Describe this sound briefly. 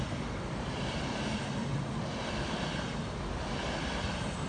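Railway train passing close by.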